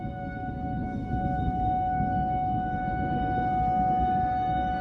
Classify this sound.
Soundscapes > Nature